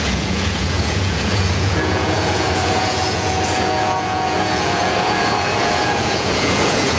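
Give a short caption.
Loaded double-stack container well cars of a freight train rolling past at speed: a steady rumble and rattle of steel wheels on rail, with clicks over the rail joints and intermittent high wheel squeal.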